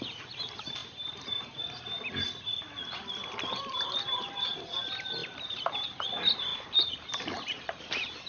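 A group of ducklings peeping continually, many short high calls overlapping, with small splashes and knocks from the birds moving about in the water, the loudest near the end.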